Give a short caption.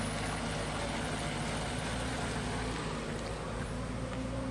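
Diesel engines of a tractor and a loaded light truck running under heavy load as the tractor tows the truck through mud.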